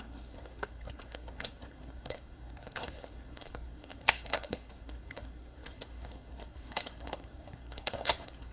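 Small plastic Tic Tac containers filled with diamond-painting drills being set and shuffled into rows in a plastic storage box, making irregular light clicks and clacks, with sharper knocks about four seconds in and near the end.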